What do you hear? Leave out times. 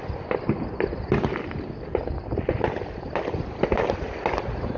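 Many fireworks going off across the neighbourhoods, heard from afar: a near-constant, irregular string of pops and bangs, some in quick runs, with a few louder reports standing out.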